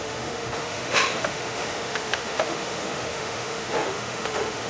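Restaurant background: a steady hum with a handful of short, light clinks and knocks of dishes and utensils, the loudest about a second in.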